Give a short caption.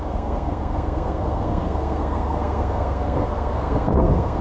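Mercedes SLK being driven on track, heard from inside the car: steady engine and road noise.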